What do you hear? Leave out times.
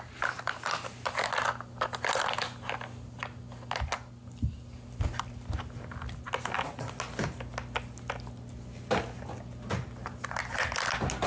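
Saluki working a plastic puzzle feeder with its nose, knocking and clicking the plastic lids and bone-shaped pegs in irregular bursts, mixed with crunching as it eats the treats it uncovers.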